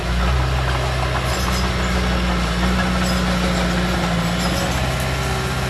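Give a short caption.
Small crawler bulldozer's diesel engine running steadily as it pushes soil.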